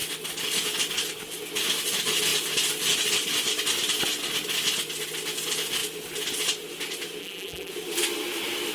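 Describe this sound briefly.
A kitchen knife cutting kernels off fresh corn cobs and chopping them.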